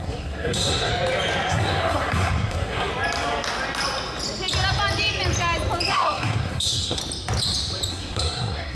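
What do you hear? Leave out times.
Basketball dribbled and bouncing on a hard gym court, with sneakers squeaking and indistinct voices of players and spectators, all in a large gym hall.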